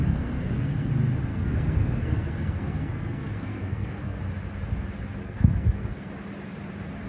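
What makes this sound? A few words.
rumble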